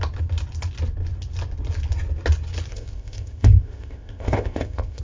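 Handling of a cardboard trading-card hobby box and its foil-wrapped pack: a string of light clicks and rustles as the box lid is opened and the pack taken out, with one louder knock about three and a half seconds in.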